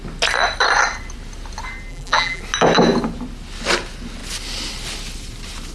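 Porcelain coffee cup and saucer clinking against each other and the table about five times, the loudest near the middle, as the cup is handled and set down.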